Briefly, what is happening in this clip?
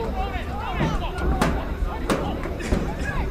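Players and spectators calling out and shouting across an outdoor soccer field during play, the voices distant and unclear.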